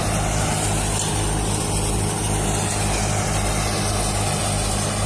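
Mahindra Arjun 555 DI tractor's four-cylinder diesel engine running steadily under load, driving an NVT multicrop thresher, with the thresher's steady mechanical whir and rush mixed in.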